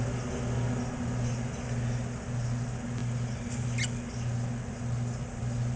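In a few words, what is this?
hum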